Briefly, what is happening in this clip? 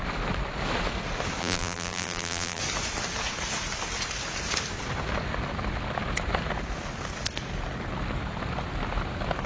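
Steady rain falling.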